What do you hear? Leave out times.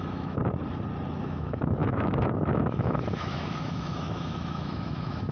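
Motorcycle running at riding speed, with wind rushing over the microphone.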